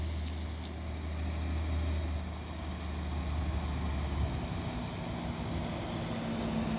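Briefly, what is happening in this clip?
Road traffic.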